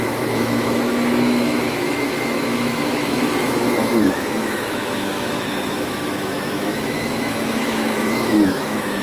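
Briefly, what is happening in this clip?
Vacuum cleaner running steadily over a rug, its motor hum wavering in pitch.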